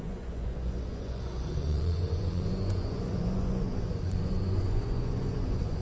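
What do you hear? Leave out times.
Cabin sound of a New Flyer D40LF city bus with a Cummins ISL9 diesel: the engine idles steadily.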